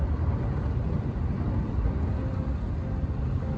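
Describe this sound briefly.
A moving road vehicle: a steady low rumble of road and wind noise with a faint engine hum that comes and goes.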